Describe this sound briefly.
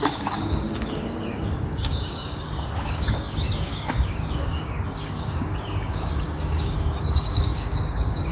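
Small birds singing and chirping in quick repeated phrases throughout, over a low rumble of wind on the microphone and a faint steady low hum.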